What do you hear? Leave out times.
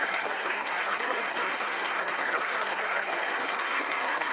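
A large audience applauding steadily.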